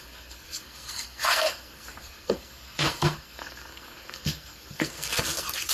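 Hands handling paintball marker parts in a cardboard box: a few light knocks and clicks as pieces are set down and picked up, with plastic wrap starting to rustle near the end.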